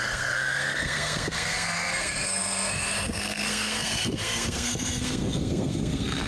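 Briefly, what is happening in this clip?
Electric 700-size RC helicopter (Assault 700 DFC, Align motor) spooling up.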